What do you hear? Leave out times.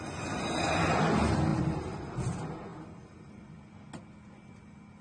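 Jet engine noise on a carrier flight deck during catapult launches.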